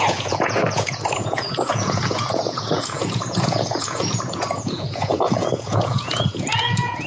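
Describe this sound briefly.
A puppy eating chunks of raw meat from a steel bowl: wet chewing and smacking, with irregular clicks.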